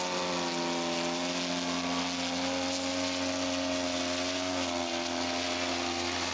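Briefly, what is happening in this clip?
Two 50cc two-stroke gas engines of 89-inch 3DHS Slick aerobatic RC planes running together, their pitches rising and falling with the throttle as the planes manoeuvre.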